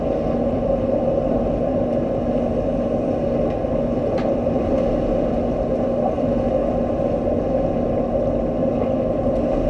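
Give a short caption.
Steady underwater pool noise picked up by a camera in a waterproof housing on the pool floor: an even, muffled drone with a steady low hum and a few faint clicks.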